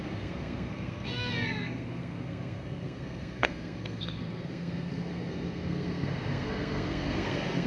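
A little ginger cat meows once, a short call of about half a second, about one and a half seconds in. A sharp click follows a couple of seconds later, over a steady low hum.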